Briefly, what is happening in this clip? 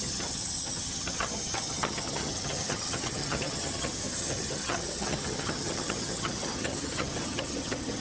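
Narrow-gauge steam locomotive hissing steam loudly and steadily.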